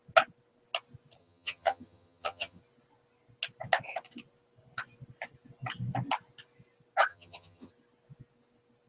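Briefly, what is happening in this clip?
Irregular sharp clicks and light taps at a computer desk, from the hands working the pointing device and keys while painting. A faint steady hum runs underneath.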